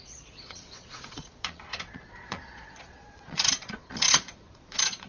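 Ratchet wrench clicking in short bursts, about two a second, starting a little past halfway, as a bolt on the motorcycle's exhaust is turned.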